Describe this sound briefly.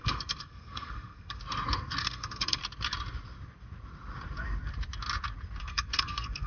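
Climbing carabiners and quickdraws clinking and clicking against a steel bolt hanger and anchor rings as they are clipped and handled. The clicks come in irregular clusters.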